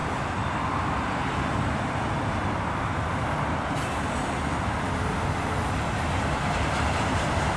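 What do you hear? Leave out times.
Freight train of autorack cars rolling past: a steady rumble of steel wheels on rail, with a few faint clicks.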